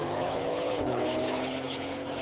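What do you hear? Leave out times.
Porsche 911s with twin-turbo flat-six engines, a tuned 992 Carrera 4S and a 991 Turbo S, accelerating flat out in a 30–140 mph roll race. The engine note climbs and drops back with each quick dual-clutch upshift.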